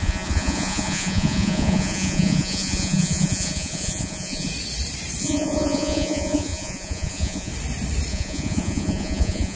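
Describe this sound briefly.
A freight train of covered boxcars behind an HXD1 electric locomotive rolls past, with a steady rumble and clatter of wagon wheels on the rails.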